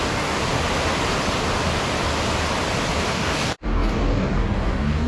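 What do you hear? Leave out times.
Mur river rushing over white-water rapids: a steady, even rush of water.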